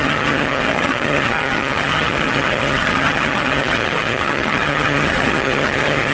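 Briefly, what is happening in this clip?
Steady outdoor background noise: a low rumble and hiss on a phone microphone.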